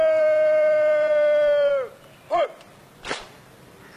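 A parade commander's drawn-out shouted drill command, one long call held for about two seconds that drops off at the end, followed by a short shouted word and, about a second later, a single sharp crack.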